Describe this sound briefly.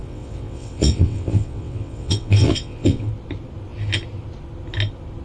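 Sellery 74-590 chrome-vanadium 8-in-1 swivel socket wrench being turned by hand: its rotating socket head clinks and clicks metal on metal in the yoke.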